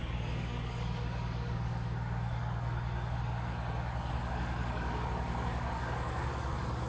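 Heavy diesel trucks rumbling past in a slow convoy, led by a Kenworth heavy tow truck. The engine note is steady and low and grows a little louder near the end as the lead truck comes close.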